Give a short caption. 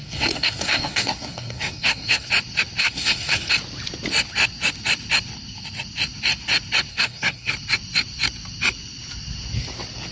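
Rubber-tapping knife shaving a thin strip of bark along the tapping cut of a rubber tree.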